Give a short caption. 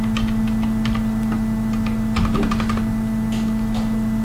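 Typing on a computer keyboard: irregular key clicks in scattered runs, over a steady electrical hum.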